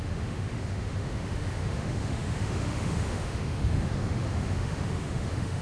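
Lake Michigan surf washing on the beach, with wind rumbling on the microphone.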